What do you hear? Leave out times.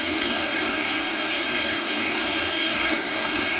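CNC router spindle running steadily with a high whine while a small end mill cuts Delrin plastic.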